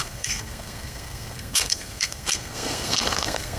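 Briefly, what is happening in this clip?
Homemade firesteel (ferrocerium rod) scraped again and again, short sharp rasps coming fast and unevenly.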